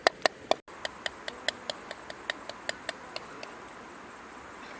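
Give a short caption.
Steel cleaver chopping on a wooden stump chopping block.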